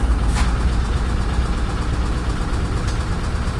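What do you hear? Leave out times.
A steady low hum, with a few faint light clicks of metal timing-drive parts being worked loose on a bare engine block.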